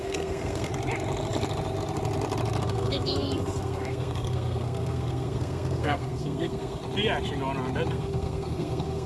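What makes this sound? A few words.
outboard motor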